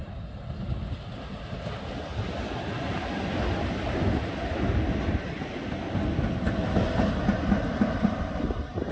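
Three Transnet class 18E electric locomotives running light past at speed, the wheel-on-rail noise swelling to a peak as they go by and easing off near the end.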